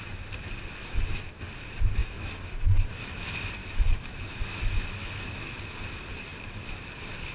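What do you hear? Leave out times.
Wind buffeting a helmet or action camera's microphone while skiing downhill, over the steady hiss and scrape of skis on packed snow.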